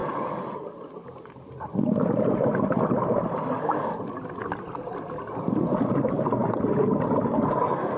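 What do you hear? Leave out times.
Scuba diver's regulator breathing underwater.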